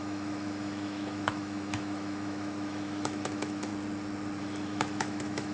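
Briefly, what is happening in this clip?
Steady mechanical hum like a small fan.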